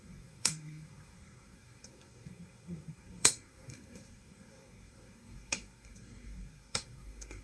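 Four sharp clicks spread over several seconds, with a few fainter ticks between them, from handling a Victorinox Explorer Silvertech Swiss Army knife, most likely its blades and tools snapping into place.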